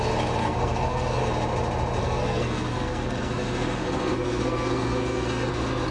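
A steady low hum with one constant low tone, even in level throughout.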